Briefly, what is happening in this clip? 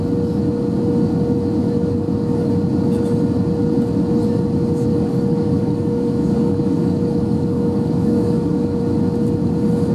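Steady cabin noise inside an Airbus A320 on approach: engine drone and airflow as a dense low rumble with a constant hum on top, unchanging throughout.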